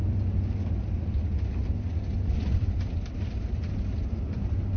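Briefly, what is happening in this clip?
Intercity bus cruising on a highway, heard from inside the cabin: a steady low rumble of engine and road noise.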